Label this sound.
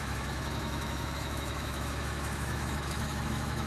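diesel engine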